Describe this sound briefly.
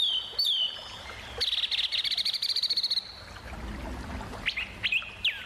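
Brown-chested jungle flycatcher (sikatan rimba dada coklat) singing: bursts of rapid, sharp repeated notes and fast trills, with quick down-slurred whistles and short pauses between phrases. These are the sharp 'tembakan' (shot) phrases that bird-keepers play as a training recording for cage songbirds.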